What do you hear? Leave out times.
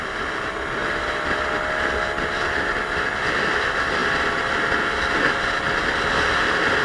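Suzuki Let's 4 50cc scooter riding.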